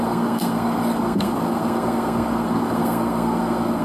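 Steady low hum of room or bench equipment, with two faint clicks from handling a small paper tubular capacitor.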